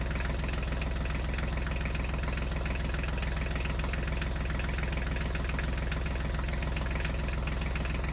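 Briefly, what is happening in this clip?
Small birds chirping in short bursts over a faint low rumble.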